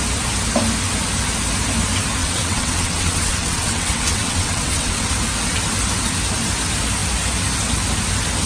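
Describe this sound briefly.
Steady rain falling on grass and open water: an even, unbroken hiss with a low rumble underneath.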